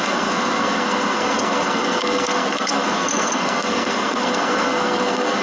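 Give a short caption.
Shop machinery running steadily, with scattered light metal clicks and taps.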